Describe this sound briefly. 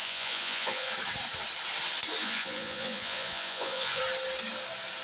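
Meat sizzling in hot oil with onion and garlic in a wok, a steady hiss, as it is stir-fried with a spatula that scrapes the pan now and then.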